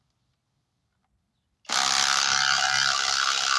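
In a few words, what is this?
impact driver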